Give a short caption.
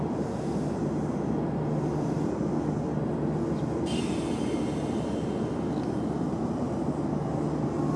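Odakyu Line electric commuter trains running over a level crossing: a steady rumble of wheels on the rails throughout.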